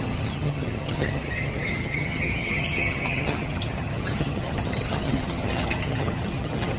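Outdoor background noise: a steady low rumble with scattered small clicks, and faint bird chirping about one and a half to three seconds in.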